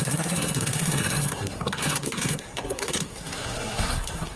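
Industrial sewing machine stitching fast for about a second and a half, then stopping. Irregular clicks and knocks of the machine and fabric handling follow.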